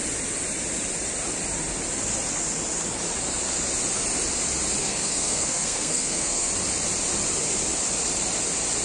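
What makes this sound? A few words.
fountain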